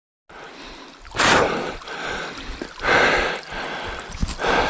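A rider breathing hard: loud, gasping exhales roughly every one and a half seconds, the strongest about one and a half seconds in.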